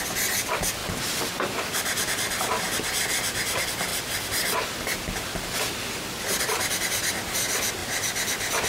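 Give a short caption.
Tombow Mono 100 B-grade graphite pencil writing cursive on paper: a faint, continuous scratching that swells and fades with each stroke, with small ticks where the point touches down and lifts.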